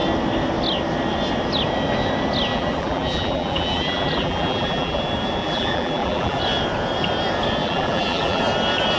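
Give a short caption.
DJI Avata ducted-propeller FPV drone flying some way off, a faint whine that wavers in pitch with the throttle, over a steady rushing noise.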